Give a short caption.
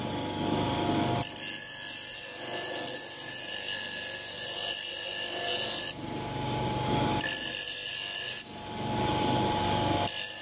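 Bench grinder's wheel grinding an iron hammer head: a rasping hiss over the machine's steady high whine. The grinding breaks off briefly several times.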